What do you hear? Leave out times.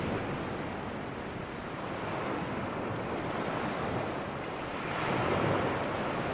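Small ocean waves breaking and washing up a sandy beach.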